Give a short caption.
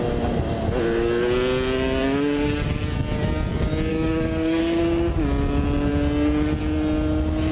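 Yamaha DT 200's single-cylinder two-stroke engine pulling hard through the gears.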